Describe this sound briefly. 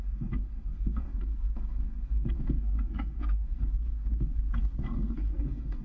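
Toyota FJ Cruiser's 4.0 L V6 engine running at low speed as the truck crawls over loose rock, with frequent short knocks and rattles from the tyres on stones and the truck jolting over them.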